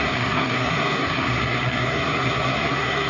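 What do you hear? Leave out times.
Paramotor engine and propeller running steadily in level flight, a constant drone.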